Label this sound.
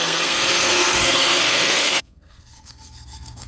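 angle grinder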